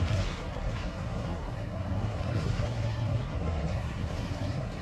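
Double-decker tour bus on the move, heard from aboard: a steady low engine and road rumble with a faint constant hum.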